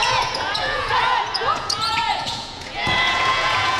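Live basketball game sound on a hardwood court: many short, sharp sneaker squeaks, with a basketball bouncing and some knocks. Voices call out in the background.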